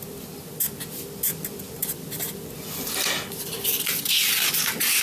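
Black felt-tip marker scratching across paper in short strokes, then paper rustling louder from about three and a half seconds in as the sheet is handled.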